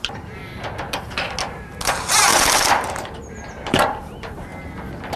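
A DeWalt cordless impact driver hammering a bolt tight: one rapid rattling burst of about half a second, about two and a half seconds in, with a few sharp single clicks around it. It is tightening the bolts that fix the linking bar to each louvre.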